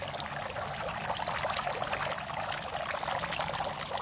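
Small garden fountain: many thin streams of water falling from a canopy into a shallow stone basin, a steady trickling and splashing.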